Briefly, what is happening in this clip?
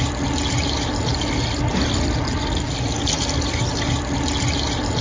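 Screen wash pouring in a steady stream from a large bottle into the filler neck of a Jaguar XE's windscreen-washer reservoir, the liquid splashing into the reservoir without a break.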